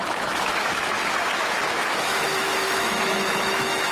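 Studio audience applauding steadily at the end of a comedy sketch.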